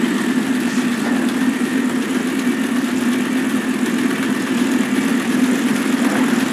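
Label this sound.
toy motor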